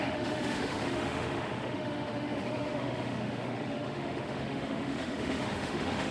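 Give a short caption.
Mercedes-Benz Citaro Facelift bus's OM 457 hLA straight-six diesel idling steadily while the bus stands still.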